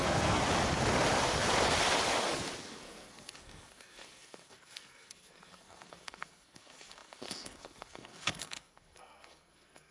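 Wind rushing over the camera microphone and skis running on groomed snow during a fast downhill run, loud for about the first three seconds and then dropping away as the skier slows to a stop. After that, faint scattered crunches and clicks of snow and gear, with one sharper click near the end.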